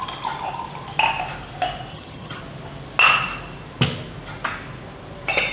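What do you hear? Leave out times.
Hard drink containers being handled and set down: about ten light knocks and clinks, several ringing briefly.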